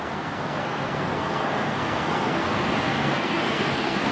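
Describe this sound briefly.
Steady road traffic: cars and trucks passing on a wet multi-lane road, with tyre hiss and engines.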